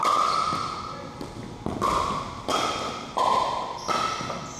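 Pickleball rally: about six sharp plastic knocks of paddles striking the hollow ball and the ball bouncing on the wooden gym floor, each ringing and echoing briefly in the large hall. The hits thin out and fade toward the end as the point ends.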